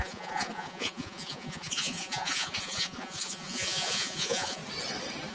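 Foil booster-pack wrapper crinkling as it is handled and opened, with light clicks and rustles of trading cards being handled.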